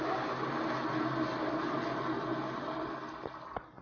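American Standard commercial toilet flushing: a steady rush of water swirling and draining down the bowl, easing off after about three seconds. It ends with a few sharp clicks.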